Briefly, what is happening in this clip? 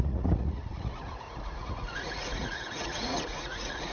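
Electric motor and gearbox of a 1/10-scale RC crawler truck whining as it climbs over rocks, the pitch rising and falling with the throttle, along with scraping and heavy thumps of the truck on stones.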